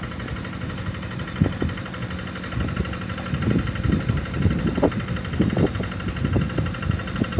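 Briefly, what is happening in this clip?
Two-wheel hand tractor's single-cylinder diesel engine running steadily while plowing a flooded rice paddy.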